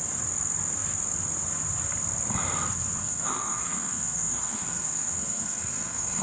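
Steady high-pitched insect chorus of summer crickets, with faint brief swishes of a rag wiping a deer mount's fur a few times.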